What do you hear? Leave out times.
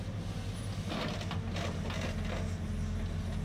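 Hidromek 102B backhoe loader's diesel engine running steadily under digging load as the backhoe arm excavates a trench, with a steady whine over the engine note and a few knocks.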